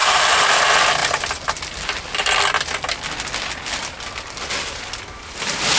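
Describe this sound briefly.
Plastic biofilter media poured from a plastic bag into a pond filter canister: the bag rustles and pieces clatter in.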